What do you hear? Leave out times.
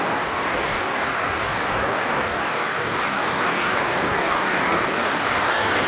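Small waves lapping and washing up onto a sandy beach: a steady surf hiss.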